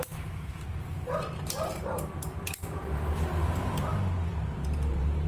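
A dog barking a few short times, with scattered sharp metal clicks from work on a foot pump's pin, over a steady low hum.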